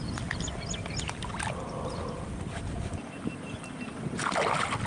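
Low rumble with light rustling, then about four and a half seconds in one short splash in the pond water.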